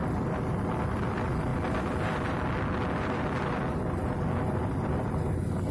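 Wind rushing over the microphone on a moving motorcycle, with the bike's engine running steadily underneath. The rush swells briefly a few times.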